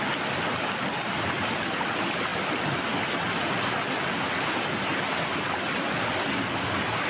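Shallow rocky stream rushing over boulders: a steady, even rush of running water.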